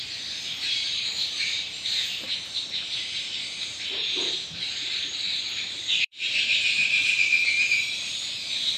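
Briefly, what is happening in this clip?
Steady chirping of insects and birds, a dense, high, unbroken chorus.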